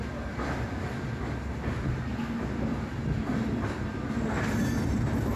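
Passenger train coach rolling out of the station: a steady wheel-on-rail rumble with scattered clacks over rail joints and points. A brief high wheel squeal comes about four and a half seconds in.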